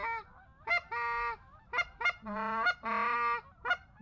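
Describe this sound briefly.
A flock of Canada geese honking as they take off and fly, many short honks overlapping in clusters.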